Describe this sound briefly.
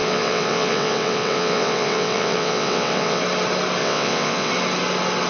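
Ploeger AR-4BX self-propelled four-row potato harvester at work, its engine and conveyors running as a steady machine drone with whining tones through it.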